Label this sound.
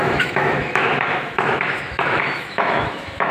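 knocking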